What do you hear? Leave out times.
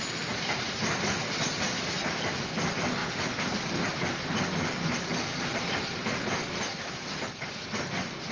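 Freight train of container flatcars, many of them empty, rolling steadily past at close range: a continuous rumble of steel wheels on rail with a clickety-clack of wheels over rail joints.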